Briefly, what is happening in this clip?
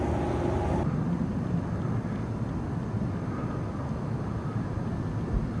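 Steady background hum and rumble of outdoor ambience, with no distinct events.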